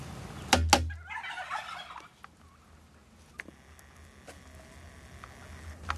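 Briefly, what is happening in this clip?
Steady outdoor background with scattered small clicks.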